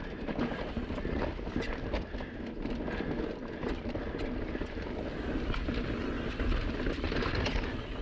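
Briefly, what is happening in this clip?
Mountain bike riding fast down a rocky, rooty forest singletrack: tyres rolling and the bike rattling and clattering over rocks, a continuous stream of knocks and clicks.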